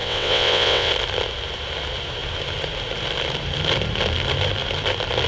Poznan, Wilda district, yard of closed car school - high frequencies
walking around tall grass and bushes with a high frequency detector set to about 31kHz. Picking up the sound of feet going through the grass, grasshoppers chirping, some high notes of bird calls get registered too. so it's a mix of high frequencies and some of the ambience of the yard that the mics picked up anyway.